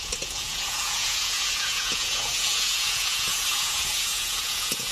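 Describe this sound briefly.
Spice masala sizzling in hot oil in a pan as fried eggs, potatoes and green peas are stirred through it, a steady frying hiss with a few light knocks of the spatula. The masala has been fried until its oil separated.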